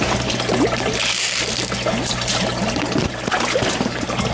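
Water pouring from a PVC pipe outlet into a fish tank, a steady splashing trickle over a low hum, with a brief hiss about a second in and a few sharp clicks later on.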